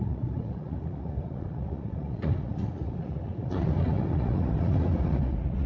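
Airbus A350 taking off, heard from inside the cabin: a steady rumble of the Rolls-Royce Trent XWB engines and the runway as it lifts off, with two thumps about two and two and a half seconds in. From about three and a half seconds in it grows into a louder rush of engine and air noise during the climb.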